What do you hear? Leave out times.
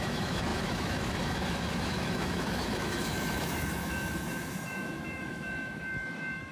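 Covered hopper cars of a freight train rolling past on the rails.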